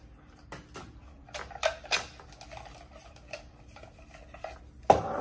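Paper cards and slips rustling and clicking against the sides of a clear plastic drawing box as a hand rummages inside it to pull one out, in scattered light clicks. A sudden, louder knock comes near the end.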